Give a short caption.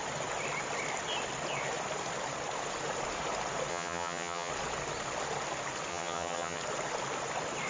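Waterfall and river water rushing steadily.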